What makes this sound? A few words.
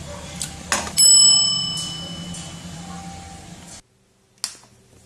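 pouring cereal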